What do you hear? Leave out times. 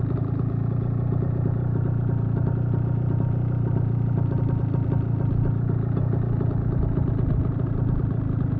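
Paramotor engine idling steadily.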